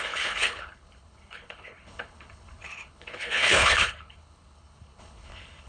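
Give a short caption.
A battery-powered toy dinosaur moving on a wooden floor, with scattered clicks and clatter.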